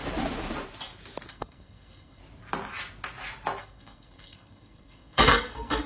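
Scattered light knocks and clatter of hard household objects, like dishes being handled: a few small taps around the middle, then a louder half-second clatter about five seconds in.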